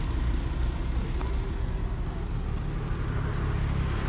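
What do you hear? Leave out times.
Two motor vehicles pass on the road, each swelling up and fading away.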